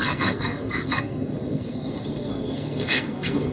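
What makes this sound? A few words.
starter motor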